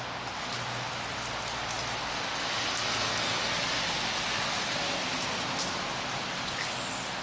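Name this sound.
rain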